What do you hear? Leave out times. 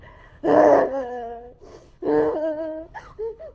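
A young woman crying and wailing loudly, in a run of drawn-out, wavering sobs with short pauses between them.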